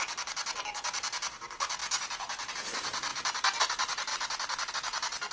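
Spirit box, a portable radio sweeping rapidly through stations, giving steady choppy static that stutters many times a second as it scans.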